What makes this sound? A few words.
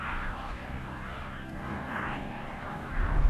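airplane engine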